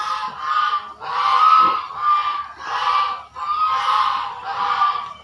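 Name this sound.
animal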